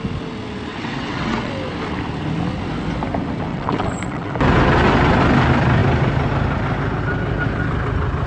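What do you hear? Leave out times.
Vehicles on a road.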